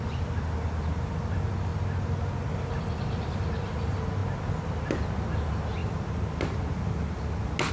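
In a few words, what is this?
striking tool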